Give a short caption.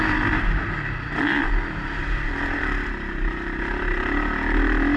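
Motocross bike engine at racing speed, revving up and down through the gears with brief drops in throttle, under heavy wind noise on the camera microphone.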